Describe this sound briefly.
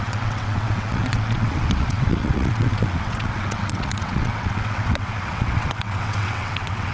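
Twin-engine widebody jet airliner landing on a wet runway: steady engine rumble with tyre spray.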